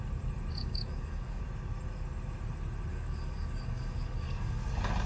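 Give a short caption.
Steady low engine rumble of heavy machinery running, with faint short high chirps now and then.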